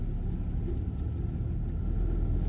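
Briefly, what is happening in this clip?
Tractor-trailer's diesel engine running under way on a gravel road, heard from inside the cab.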